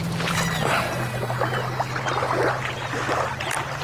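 A steady low motor hum that drops in pitch about a second in, under small scattered water splashes and ticks, with one sharp click near the end.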